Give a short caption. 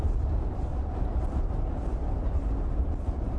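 Wind buffeting an outdoor camera microphone: a heavy, steady low rumble with faint regular ticks above it.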